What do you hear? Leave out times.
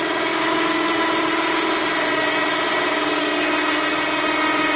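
12-volt ATV (four-wheeler) winch hoisting a wolf carcass: a short blip of the motor.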